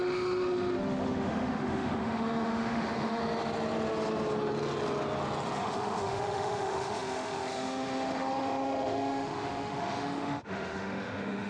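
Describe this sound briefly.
Several race cars' engines running hard as they pass on a road course, several engine notes overlapping and rising and falling in pitch as the cars go by and change gear. The sound is broken by three very brief dropouts.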